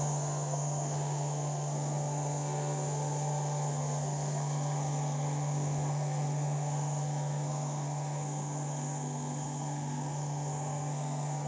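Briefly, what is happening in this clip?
Small AC motor fed by a single-phase PWM bridge inverter, running at a steady speed after spinning up: a steady electric hum with a faint high whine above it.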